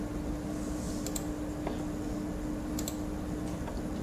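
Computer mouse clicks: two quick press-and-release clicks, a little under two seconds apart, over a faint steady hum.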